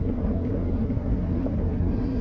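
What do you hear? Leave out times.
Cruiser motorcycle engine running at steady road speed, heard from the rider's seat with wind rushing past; the engine note rises and falls slowly in pitch a few times as the throttle eases on and off.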